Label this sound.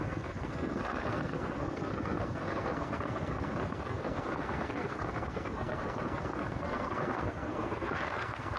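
car wind noise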